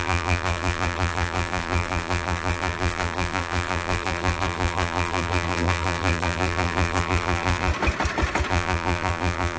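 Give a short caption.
A small engine on a miniature remote-controlled well-drilling rig running steadily at an even speed, with a regular beat of firing pulses.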